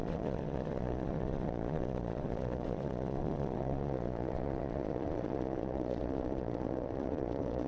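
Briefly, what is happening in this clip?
A vehicle's engine running under way with heavy road and wind noise.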